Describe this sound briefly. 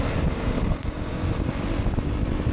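Motorcycle ride on a wet road heard through a GoPro.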